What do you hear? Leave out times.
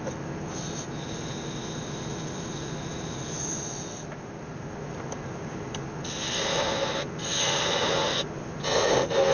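Wood lathe spinning an Iroko workpiece while abrasive paper is held against it, giving a steady rasping hiss.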